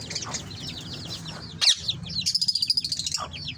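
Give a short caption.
A brood of chicken chicks peeping continuously, a stream of short falling chirps.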